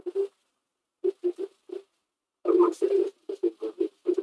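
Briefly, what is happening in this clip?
Background television sound picked up by a headset microphone: fragments of a voice that come through as short, choppy bursts with dead silence between. The microphone's noise suppression and noise gate keep opening and closing on the sound.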